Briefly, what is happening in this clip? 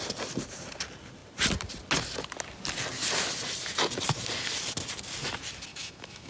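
Greeting cards and paper envelopes being handled and flipped through.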